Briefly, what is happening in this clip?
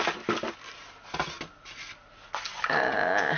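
A cardboard craft box and its plastic bags of sequins being handled, with rustles and small knocks as the inner tray is lifted off a polystyrene board.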